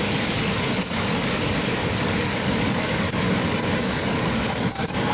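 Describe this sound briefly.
EP08 electric locomotive rolling slowly past at close range, a steady loud rumbling noise.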